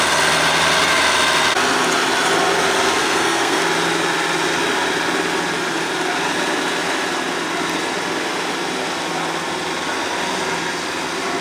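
Kubota M6040SU tractor's diesel engine running steadily under load while pulling a rotary tiller through a flooded rice paddy. The sound gets thinner and loses its low end about one and a half seconds in.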